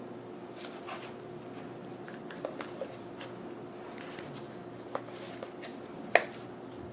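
Handling noise from 3M Peltor Sport Ultimate plastic earmuffs: scattered light clicks and rustles as the earcups are turned and the cushions squeezed, with one sharper click about six seconds in, over a faint steady hum.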